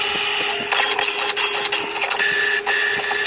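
HP DeskJet 3070A inkjet printer running its printhead cleaning cycle: the printer's motors run with many quick clicks and ticks over a steady hum, and the sound stops abruptly at the end.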